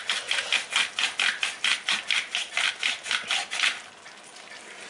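Hand-twisted spice mill grinding chili flakes, a quick run of rasping clicks at about five or six a second that stops about four seconds in.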